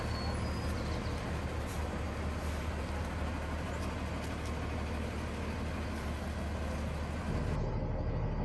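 Diesel pusher motorhome engine running at low speed while reversing with a trailer in tow, a steady low drone. About seven and a half seconds in, the sound switches to the engine's hum as heard inside the cab.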